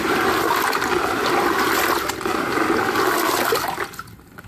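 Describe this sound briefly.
Hands rubbing and scrubbing a glass fish tank, with scattered small knocks and squeaks.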